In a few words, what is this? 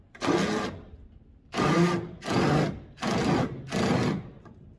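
power drill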